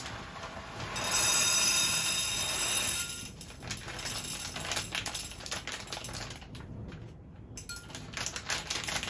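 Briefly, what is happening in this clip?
Water from a kitchen tap running and splashing into a glass container of dried mung beans to soak them, in a few separate takes, with some clatter of beans and glass.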